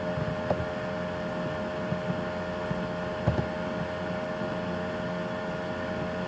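Steady electrical mains hum on the recording, with a few faint short clicks, the clearest about three seconds in.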